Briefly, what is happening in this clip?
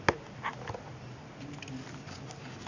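Hands opening a cardboard product box: scattered light clicks and short scrapes of the flap and packaging being pried open.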